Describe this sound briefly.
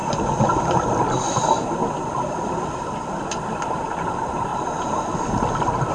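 Scuba divers' regulators heard underwater: a steady crackle and gurgle of exhaled bubbles.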